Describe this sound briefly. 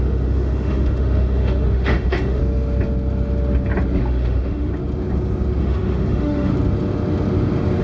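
Kobelco SK160 excavator running steadily, heard from inside the cab: a low diesel rumble with a steady whining tone. A handful of sharp clanks come at irregular intervals as the bucket and thumb work.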